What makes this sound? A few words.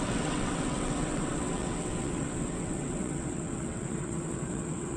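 jet aircraft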